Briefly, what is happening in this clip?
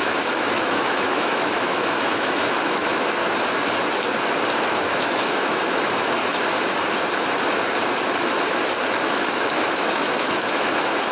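Steady rain falling on a concrete courtyard and garden, an even hiss of dense drops that neither builds nor eases.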